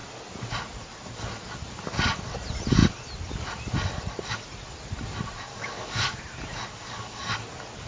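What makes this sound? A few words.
footsteps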